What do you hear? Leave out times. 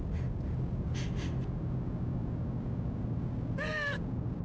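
A steady, low dark-ambient drone.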